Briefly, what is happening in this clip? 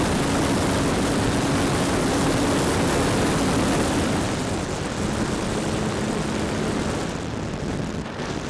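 Electric motor and propeller of an E-flite PT-17 Stearman radio-controlled model biplane, heard from a camera on the plane, running at high throttle with wind rushing over the microphone.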